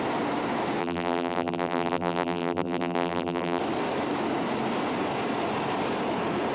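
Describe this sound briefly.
New York City Subway train running at speed through a tunnel, heard from inside the car: a steady rumble of wheels on rail with scattered light clicks.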